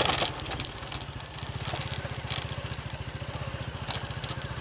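Small motorcycle engine running steadily at low speed, a rapid, even chugging. A brief rush of noise at the very start.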